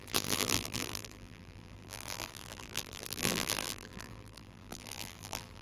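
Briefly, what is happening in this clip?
Plastic snack packets crinkling and rustling in several short bursts as they are handled and pushed onto a crowded shelf.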